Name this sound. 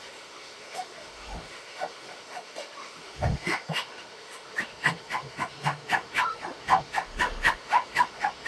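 strainer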